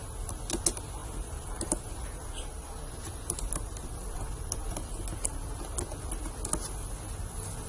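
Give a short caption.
Typing on a computer keyboard: irregular, scattered key clicks over a steady low hum.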